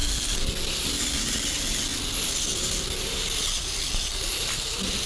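Angle grinder fitted with a knotted wire wheel, running steadily against a used steel horseshoe and scrubbing dirt and old hoof off it.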